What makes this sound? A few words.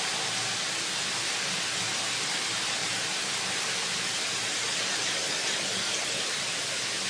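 hiss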